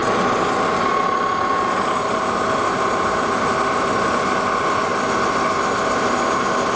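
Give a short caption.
Metal lathe running with a steady whine while facing off a ductile cast iron billet.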